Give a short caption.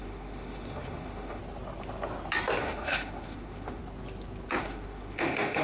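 A utensil knocking and scraping against a cooking pot in irregular bursts: about ten sharp clatters.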